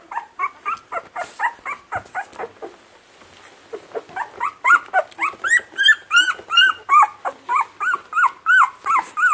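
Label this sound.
puppy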